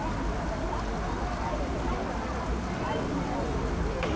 playground ambience and fountain at Hessenpark, Linz.
(Sony PCM)